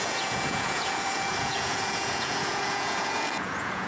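Steady outdoor background noise of distant traffic with a faint steady hum; the hiss drops away suddenly near the end.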